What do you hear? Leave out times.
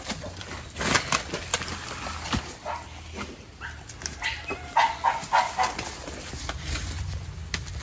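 A dog barking now and then, a few separate barks, over the rustling and scraping of sacks and undergrowth being prodded with a snake hook.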